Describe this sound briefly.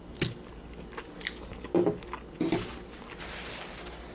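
A person eating lollipop chicken with kimchi: biting, chewing and crunching, with scattered sharp clicks.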